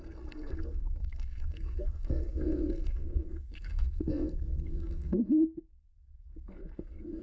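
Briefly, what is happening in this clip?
Muffled sloshing and gurgling of water close to the microphone, over an uneven low rumble that comes and goes.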